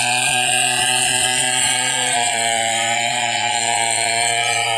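Two-stroke chainsaw running at high revs under load, ripping lengthwise through a log to cut planks, with a steady, level pitch.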